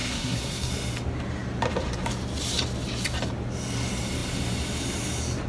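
Breath blown through a plastic drinking straw onto runny watercolour paint, a breathy hiss in three long puffs with short pauses between. There is a light click about a second in.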